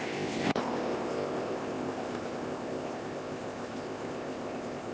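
Steady rushing of a fast-flowing mountain stream, with a momentary break just under a second in.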